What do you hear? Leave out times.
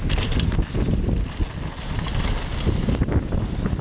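Wind buffeting the microphone of a body-mounted GoPro on a mountain bike running fast down a dirt trail, mixed with tyre noise on loose dirt and the bike rattling over bumps.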